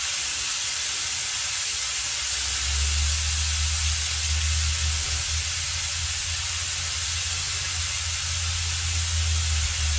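Meat frying on an electric griddle, a steady sizzling hiss, with a low hum coming in about two and a half seconds in.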